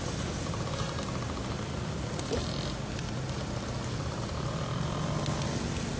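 Car engine idling steadily with a low rumble, and a single sharp click a little under two and a half seconds in as the car door opens.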